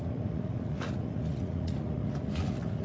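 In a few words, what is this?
knife chopping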